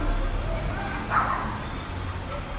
R. Paulo Orozimbo - Cambuci, São Paulo - SP, 01535-000, Brazil - Panelaço (Pot-banging protest) - Fora Bolsonaro! - 20h
Panelaço contra o presidente Jair Bolsonaro. Gravado com Zoom H4N - microfones internos - 90º XY.
Pot-banging protests against president Jair Bolsonaro. Recorded with Zoom H4N - built-in mics - 90º XY.
Região Sudeste, Brasil, 18 March, 20:00